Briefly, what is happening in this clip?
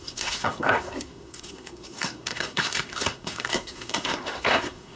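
A Dreams of Gaia tarot deck being shuffled by hand: a run of quick card clicks and flicks.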